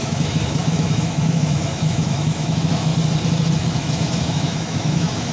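A steady, low engine hum.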